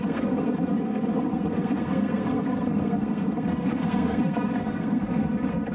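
An engine running steadily at a constant speed: a loud, even drone with a strong pitched hum that does not change.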